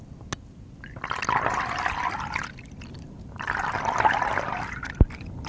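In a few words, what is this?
water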